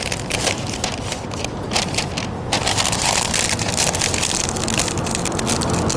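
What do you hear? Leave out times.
Parchment paper crinkling and crackling as it is folded over and pressed into hard creases with the fingers against a wooden cutting board, in many short irregular crackles.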